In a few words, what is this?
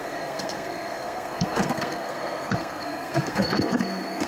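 keyboard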